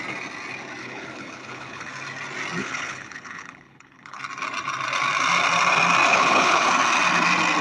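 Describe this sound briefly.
Tri-ang Hornby OO-gauge Flying Scotsman model locomotive running around a layout: a steady electric-motor whirr with wheels rattling over the rail joints, getting louder and softer as it passes nearer and farther. It is running well.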